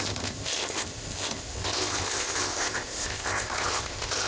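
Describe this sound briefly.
Paper crinkling and rustling: a kraft paper takeaway bag is opened and a paper-wrapped pastry pulled out and handled in its wrapper.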